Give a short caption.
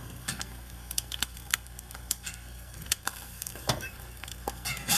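Fried egg cooking in butter in a cast iron skillet.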